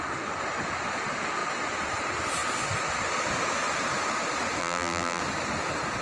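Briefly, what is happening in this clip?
Sea surf breaking and washing up a sandy beach: a steady, even rush without let-up.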